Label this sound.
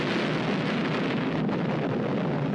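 roar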